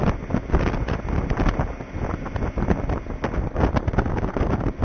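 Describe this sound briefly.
Wind buffeting the microphone aboard a motorboat, in irregular gusts.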